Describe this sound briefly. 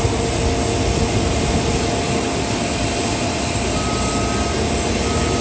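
Boeing 777 jet engines running at taxi power: a steady rumble with a constant whine.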